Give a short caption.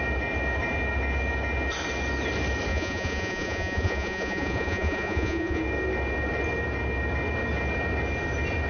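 Railroad crossing bells ringing steadily over the low rumble of a BNSF freight train's cars rolling through the crossing.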